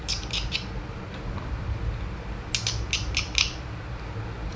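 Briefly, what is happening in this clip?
Small sharp clicks and snips, in quick groups of three to five repeated several times, as moulding flashing is trimmed off small plastic battery end plates. A low steady hum lies underneath.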